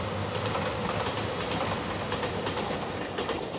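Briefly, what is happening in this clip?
JR Shikoku 2700 series diesel limited express passing.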